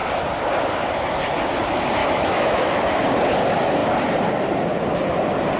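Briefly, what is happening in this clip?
Jet noise from a formation of Aermacchi MB-339 jet trainers with Rolls-Royce Viper turbojets taking off.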